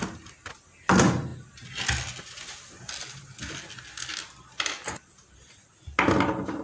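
Knocks and scrapes of a switchboard panel and its fittings being handled and shifted by hand, with a handful of separate knocks and quieter rustling between them.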